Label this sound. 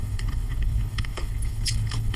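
screwdriver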